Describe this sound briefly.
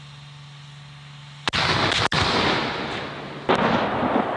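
Artillery fire from wheeled self-propelled howitzers.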